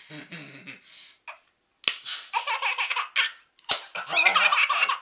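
Baby laughing in repeated hearty fits, quiet at first and breaking into loud laughter about one and a half seconds in.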